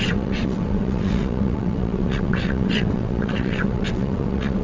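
Pen writing on paper, faint, in a quick irregular series of short scratchy strokes, over a low steady hum.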